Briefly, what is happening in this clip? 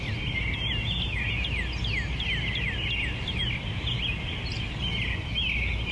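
Many songbirds chirping and singing at once in a continuous chorus of quick, high, downward-sweeping notes, over a faint steady low hum.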